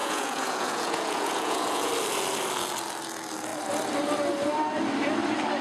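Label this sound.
race cars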